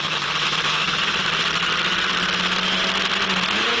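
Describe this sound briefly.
Formula Ford racing car's four-cylinder engine running at speed, heard from on board.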